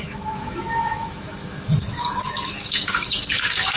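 Dark brewed tea concentrate poured through a stainless steel mesh strainer into a glass measuring jug, trickling and splashing. It starts faintly about two seconds in and grows louder toward the end.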